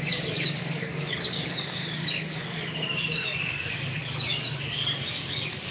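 Small birds chirping, many short high calls overlapping, with a quick run of repeated notes about two and a half seconds in, over a steady low hum.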